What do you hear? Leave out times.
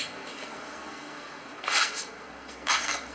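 Sharp metallic clinks of a steel flange washer and nut being fitted and spun onto a bench grinder's threaded spindle against the abrasive wheel.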